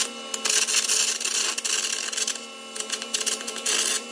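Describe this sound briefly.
Air carbon arc gouging on steel.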